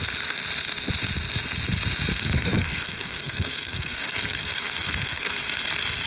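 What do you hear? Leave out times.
Stick welding arc from a 3/32 7014 electrode run on DCEN, burning as a steady, dense crackling hiss while a horizontal bead is laid.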